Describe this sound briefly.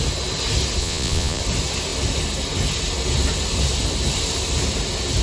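Inside the cab of Southern Railway 4501, a 2-8-2 steam locomotive: a steady hiss of steam over a constant low rumble.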